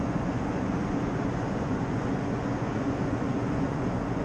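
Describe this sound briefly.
Steady rumbling noise of a ferry's machinery and ventilation heard on the open deck, with wind buffeting the microphone.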